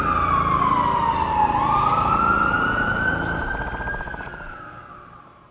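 An emergency-vehicle siren wailing: the pitch sweeps down, climbs back up about two seconds in, then sinks slowly as the sound fades out over the last second and a half, over a low rumble.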